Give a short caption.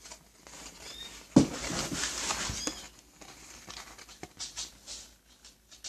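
Paper rustling and crinkling as a small instruction booklet is handled and opened.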